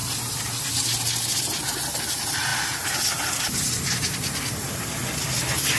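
Compressed-air blow gun hissing as it blasts dust and cleaner off an engine bay, the rush of air surging unevenly, over a low steady hum.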